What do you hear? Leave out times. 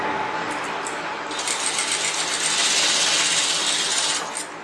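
Industrial single-needle sewing machine stitching through folded black blouse fabric.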